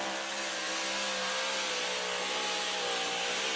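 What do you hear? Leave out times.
Supercharged engine of a modified two-wheel-drive pulling truck running at full throttle while it drags a pulling sled.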